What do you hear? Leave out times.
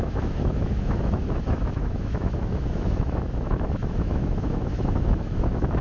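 Canal taxi boat's engine running loud and deep, its note climbing as the boat gets under way.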